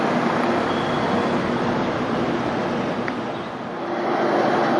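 Indian Railways passenger train of LHB coaches rolling past, a steady rumble and rush of wheels on the track. The sound dips briefly near the end and then swells again.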